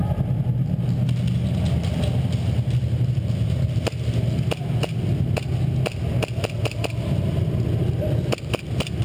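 Airsoft gunfire from a CYMA AK74U electric rifle: about a dozen sharp single shots in quick, irregular succession from about four seconds in until near the end. A steady low hum runs underneath.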